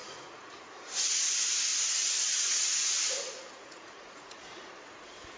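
A loud, steady hiss lasting about two seconds that starts and stops abruptly, a little over half a second in.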